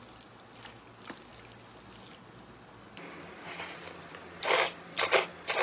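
Jjajangmyeon noodles being slurped: a few loud, wet slurps starting about three and a half seconds in, three of them in quick succession near the end. Before them, the soft sticky sound of the sauced noodles being stirred with chopsticks.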